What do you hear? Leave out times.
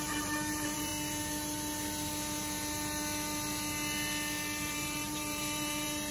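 CNC router spindle running steadily as it machines a Japanese cedar slab: a constant whine with a steady lower hum over the noise of the cut.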